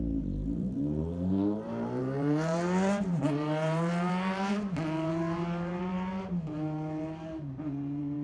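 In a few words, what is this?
motorcycle engine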